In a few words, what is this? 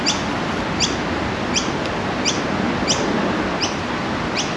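bird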